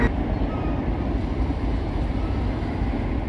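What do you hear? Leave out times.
Heavy diesel demolition machinery (excavators and a grab loader) running as a steady low rumble.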